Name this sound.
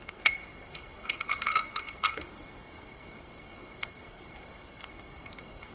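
metal parts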